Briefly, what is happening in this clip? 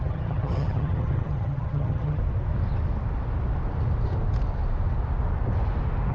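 Steady wind rumble and rolling noise on a bicycle-mounted action camera while riding, with scattered light ticks and rattles.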